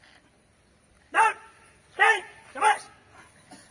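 A dog barking three times in quick succession, the first about one and a half seconds in and the other two within the next second and a half.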